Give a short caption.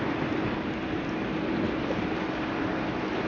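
Steady road-traffic noise on a wide multi-lane road.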